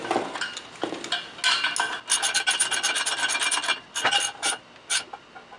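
Ratchet wrench clicking in a fast, even run of about eight clicks a second as a 3/8-inch steel bolt is tightened on a ground-screw anchor assembly, with a few scattered metal clinks before and after.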